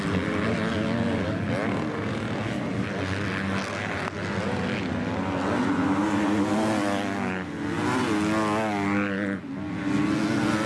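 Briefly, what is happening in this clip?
Motocross bike engines racing, revving up and falling back over and over as the riders work the throttle through the track.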